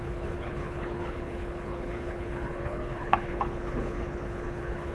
Sur un banc près de l'église d'Anglefort sonnerie de 18h, au loin un stade de skateboard et l'usine Ferropem .
France métropolitaine, France, 11 September 2019, 18:00